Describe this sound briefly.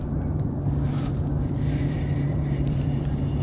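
Boat motor running with a steady low hum.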